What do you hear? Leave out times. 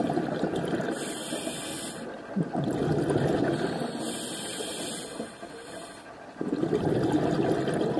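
Scuba diver breathing through a demand regulator underwater.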